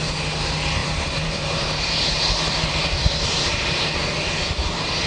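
Airbus A320-family airliner's jet engines at taxi power as it rolls past: a steady hiss and whine over a low rumble.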